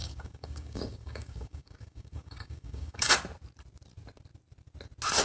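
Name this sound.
eating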